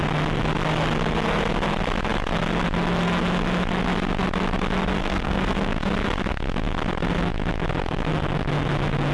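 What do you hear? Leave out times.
Race car engine heard from inside the cockpit while lapping.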